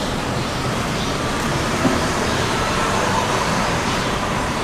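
Steady rumble of city street traffic, with a sharp click about a third of half a second in and a softer knock a couple of seconds later.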